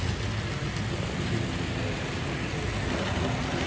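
HO scale model train, led by a GE C44-9W locomotive model, running along the track with a steady low running noise.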